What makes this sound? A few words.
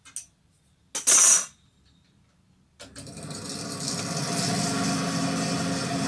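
winding machine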